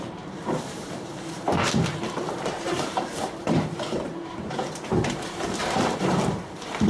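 Feet and body knocking and scuffing on wooden deck boards during a floor-to-standing exercise, a thump every second or two, with the loudest knocks about three and a half seconds in and near the end.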